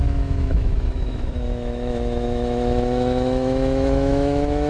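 Motorcycle engine heard from onboard while riding: the engine note eases down in pitch early on, then climbs slowly and steadily as the bike accelerates.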